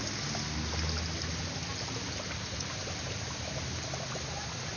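Steady rush of running water, a continuous even hiss with a low hum beneath it.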